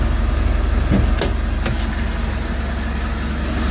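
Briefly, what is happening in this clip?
Mitsubishi Montero Sport turbo diesel engine idling steadily, running normally after a start following weeks of sitting.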